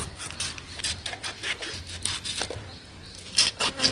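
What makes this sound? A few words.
fish scaling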